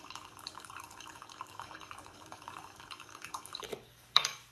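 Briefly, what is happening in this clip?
Keurig single-serve coffee maker brewing.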